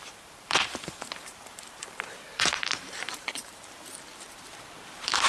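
Beach stones knocking together as they are picked up and set down: two sharp clacks about two seconds apart, each followed by a few lighter clicks. Near the end comes a burst of scuffing as a foam clog kicks sand and seaweed.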